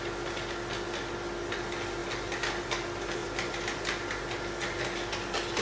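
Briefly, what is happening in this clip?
Whiteboard eraser wiping marker off a whiteboard in quick back-and-forth strokes, a dense run of short scratchy rubs, over a steady low hum.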